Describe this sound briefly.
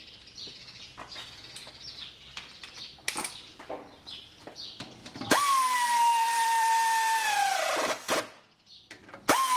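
Cordless electric ratchet running down the rear differential cover bolts.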